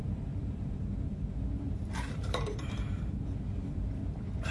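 Three short clinks and knocks of a metal water bottle and its cap while drinking from it and closing it: one right at the start, one about two seconds in, and the loudest near the end. A steady low room hum runs underneath.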